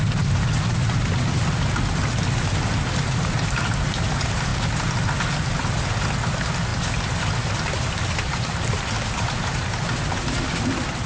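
Steady rain with scattered drop ticks over a low thunder rumble that dies away early on, the whole sound slowly fading out near the end.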